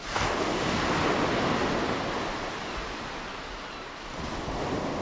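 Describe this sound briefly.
Ocean surf washing and breaking on a shore.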